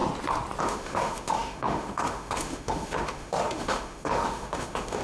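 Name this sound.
horse hooves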